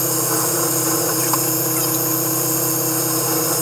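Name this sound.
drill press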